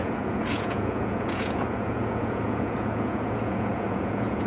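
Socket ratchet clicking in several short bursts as a bolt on a Suzuki DR-Z125 cylinder head is turned by hand.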